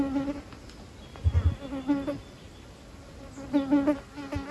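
A flying insect buzzing in short passes close by, about four bursts of a wavering, droning buzz. A short low thump comes about one and a half seconds in.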